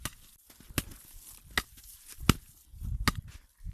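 A wooden-handled tool striking the hard, icy snow of an old igloo wall, five sharp hits about one every three-quarters of a second, with crunching of the snow between them.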